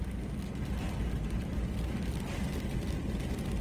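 Steady road rumble and wind noise of a vehicle driving on a wet highway, heard from inside the cabin; mostly a low rumble with an even hiss above it.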